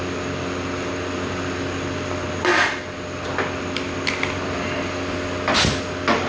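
Scattered sharp metallic clicks and clanks, the loudest about two and a half seconds in and a cluster in the second half, as brass air-hose fittings and tools are handled on a workbench, over a steady low hum.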